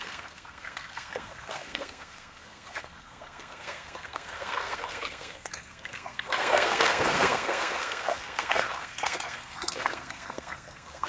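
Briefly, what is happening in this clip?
Water splashing and sloshing as yellow Labradors wade and paddle through shallow water.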